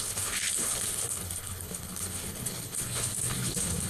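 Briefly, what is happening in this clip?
Shallow oil sizzling and crackling around two stuffed wheat-flour pastries frying on low flame in a non-stick pan.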